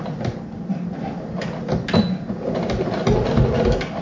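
Sewing machine stopping at the end of a seam, then a few light clicks and knocks as the fabric is handled at the machine.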